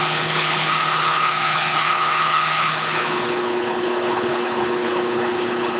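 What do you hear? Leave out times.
A power tool running steadily while sandpaper rubs against the work, with a motor tone that changes pitch several times.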